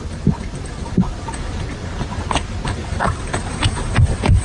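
Scattered light knocks and clicks from a pot and plastic bucket handled on bamboo slats, then a few soft footsteps in sandals on a dirt path near the end.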